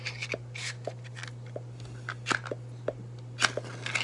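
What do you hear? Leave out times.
Paper matchbook handled close up: crinkling and small tearing sounds with scattered clicks and taps, over a steady low hum.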